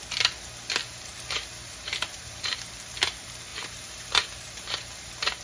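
Pepper mill grinding black pepper, a short crunching click about twice a second at an even pace.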